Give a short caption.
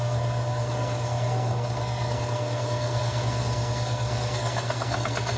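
10-inch electric meat slicer running with a steady motor hum while its spinning blade cuts through meat that is still a little too frozen.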